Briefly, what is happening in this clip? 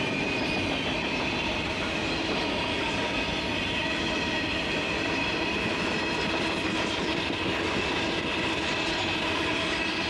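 A long rake of hopper wagons rolling past on curved track: the steady rumble of steel wheels on rail.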